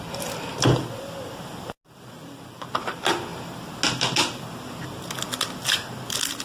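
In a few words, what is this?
slime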